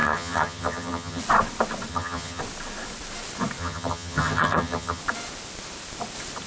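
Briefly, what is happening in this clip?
Kayak paddle strokes in the water, with many small irregular splashes and drips and water slapping against the hull of a sit-on-top kayak.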